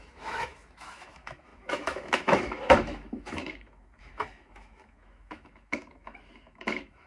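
Clear plastic packaging insert being pulled out and handled: crackling and scraping with many sharp clicks, loudest about one and a half to three seconds in, then scattered clicks.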